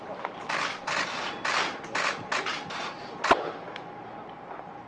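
Ballpark sounds during a baseball practice game: a string of short, irregular noisy bursts, then one sharp crack about three and a half seconds in.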